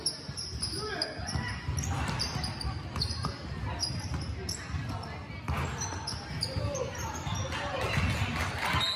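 Basketball bouncing on a hardwood gym floor during play, with sneakers squeaking in short high chirps and players' voices calling out, echoing in the large hall.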